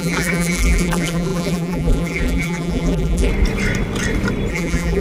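Fingers mixing rice and dal on a steel plate: soft, faint squishing with scattered small clicks, over a faint steady hum.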